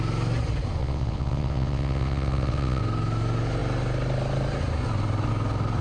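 Motorcycle engine running at a steady pace while riding, with a hiss of wind and road noise over it.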